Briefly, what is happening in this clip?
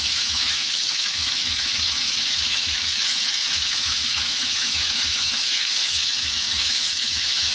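Meat frying in hot oil in a steel wok: a steady sizzle, with a low fluttering rumble underneath.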